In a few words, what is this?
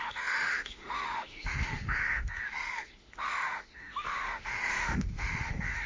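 crow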